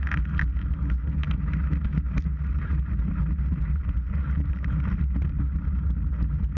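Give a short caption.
Skis sliding and scraping over snow, heard through a camera mounted on the ski boot.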